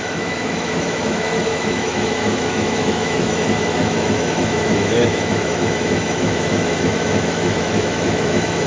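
Bowflex BXT-216 treadmill running at high speed: its 4-horsepower drive motor gives a steady whine over the rumble of the belt and deck, while the incline is being lowered.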